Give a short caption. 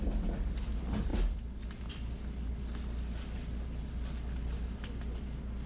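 Running noise of a JR Special Rapid electric train heard from inside the car: a steady low rumble of wheels on rail, with scattered clicks and knocks over the track. Late on, a thin whine slides down in pitch.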